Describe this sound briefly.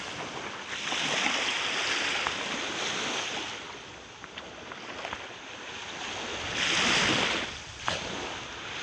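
Small sea waves washing in at the shoreline.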